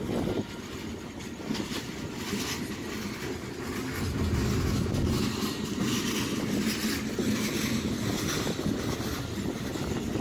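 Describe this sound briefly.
Coal cars of a freight train rolling past.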